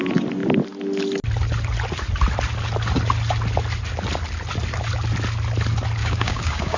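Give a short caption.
A dog's paws splashing and padding through shallow puddles on a wet gravel lane: irregular small splashes and steps over a steady low rumble.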